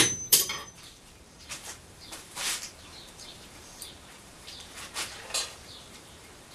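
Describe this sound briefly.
Sharp metallic clinks and knocks of small steel pieces and hand tools handled on a steel workbench.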